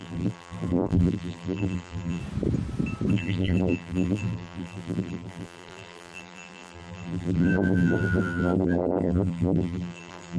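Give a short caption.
Wind gusting over the microphone in irregular surges, with small high tinkling ticks and a few short whistled calls.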